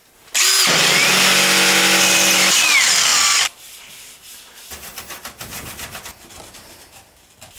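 A power drill runs at full speed for about three seconds, boring a bolt hole for the engine mount in a Van's RV-7 airframe, then cuts off suddenly. Softer scraping follows as the burr is cleaned off the fresh hole by hand.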